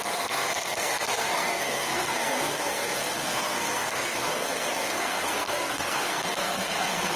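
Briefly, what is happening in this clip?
HO scale model train rolling along its track, heard from a camera riding on the train: a steady rushing hiss with a few sharp clicks.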